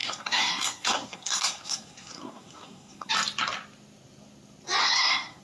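Close-up eating sounds of steamed crab: wet chewing and lip-smacking with sharp little clicks of shell, and a longer slurp about four and a half seconds in as the roe is sucked from the shell.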